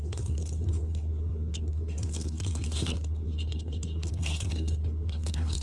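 Crackling and crunching as a red gel shell studded with gold sequins is peeled and torn open by hand, over a steady low hum.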